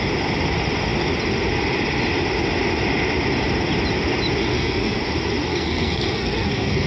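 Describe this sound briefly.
Steady outdoor riverside ambience: a low, even rumble with faint high, fast-repeating chirps coming and going over it.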